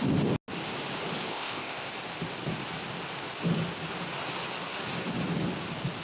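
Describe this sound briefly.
Heavy rain pouring steadily onto wet paving.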